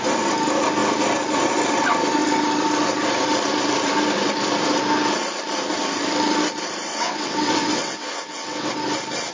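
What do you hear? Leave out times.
A gouge cutting a glued-up wooden blank spinning on a Burt wood lathe: a continuous scraping, shaving noise as the tool peels wood off the turning disc.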